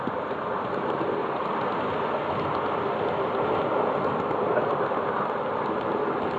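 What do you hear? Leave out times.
A 7.5-inch gauge ride-on miniature train running along its track, heard from on board: a steady, even rumble and hiss of the ride that does not let up.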